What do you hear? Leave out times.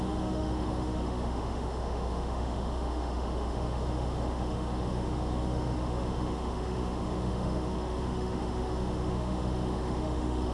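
Cessna 172's piston engine and propeller running steadily in flight, over a heavy low wind rumble on the microphone.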